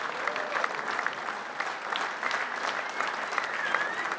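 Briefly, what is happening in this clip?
An audience applauding: many hands clapping in a steady, even stream.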